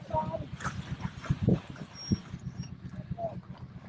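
Brief muffled voice sounds, then two dull thumps about half a second apart near the middle, over a low, fast, steady pulsing hum.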